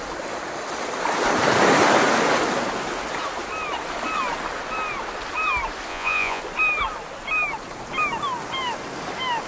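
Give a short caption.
Ocean surf.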